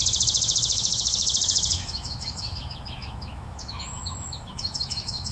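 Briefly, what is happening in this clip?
Small songbirds at a winter feeder.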